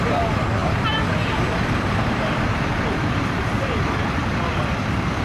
Walk down 5th Avenue, New York, USA - Walk
Walk south down 5th Avenue from near Central Park on a busy morning.
MixPre 3 with 2 x Beyer Lavaliers in a small rucksack on my back. The mics are in each ventilated side pocket with home made wind screens. This gives more stereo separation as the sound sources get closer. I have to be careful not to cause noise by walking too fast. I think the bells are St. Patricks Cathedral.